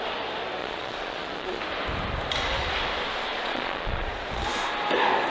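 Ice hockey rink sound during live play: a steady hiss of the arena with two dull low thumps, about two and four seconds in.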